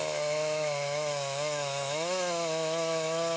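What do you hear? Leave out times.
Large Stihl MS 880 two-stroke chainsaw idling.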